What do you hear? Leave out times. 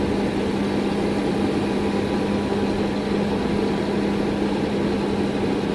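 Cummins ISC 8.3-litre diesel engine of a 2001 Nova Bus RTS transit bus running at a steady engine speed, a constant hum with no revving.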